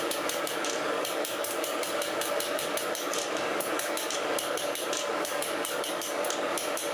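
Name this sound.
hammer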